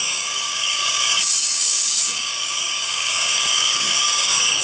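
1996 Hurco BMC 4020 vertical machining center running: a loud, steady spraying hiss over a thin machine whine. The hiss swells briefly in the middle, then settles again.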